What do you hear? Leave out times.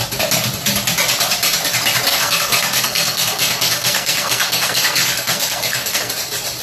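Wire whisk beating runny cake batter by hand in a glass bowl, the wires clicking rapidly against the glass.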